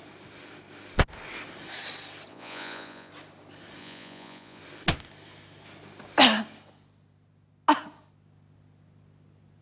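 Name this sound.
blows to face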